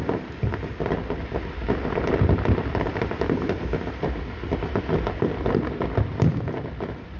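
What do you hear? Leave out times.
Aerial firework shells bursting in quick succession: a continuous rattle of bangs and crackling.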